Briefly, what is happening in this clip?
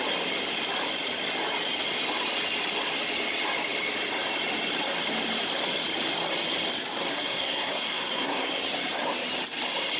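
Rolling bag making machine running: a steady mechanical clatter of rollers and plastic film feeding through.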